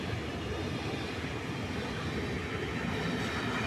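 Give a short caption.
Intermodal freight train's loaded pocket wagons, carrying containers and semi-trailers, rolling past at speed: a loud, steady rumble and rattle of wheels on the rails that carries on without a break.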